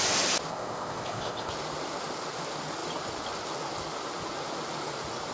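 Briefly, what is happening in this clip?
Steady rushing of water tumbling down a rocky stream cascade.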